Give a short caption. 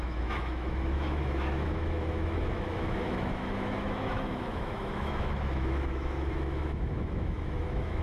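Heavy dump truck driving along a highway, its engine running steadily under road and wind noise, heard from a camera mounted outside above the cab.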